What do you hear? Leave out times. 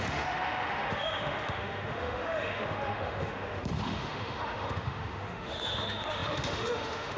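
Volleyballs being hit and bouncing on a hard indoor court floor, with scattered sharp smacks (a few louder ones), short high sneaker squeaks, and the indistinct chatter of many players.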